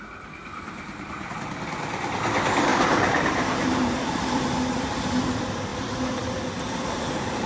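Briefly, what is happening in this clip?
Double-deck electric passenger train running past along the platform.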